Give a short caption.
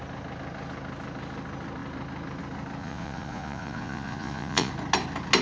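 Engine of an earth-moving machine running steadily at idle.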